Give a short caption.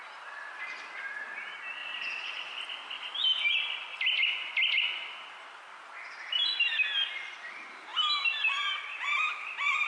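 Birds chirping and singing, many calls overlapping.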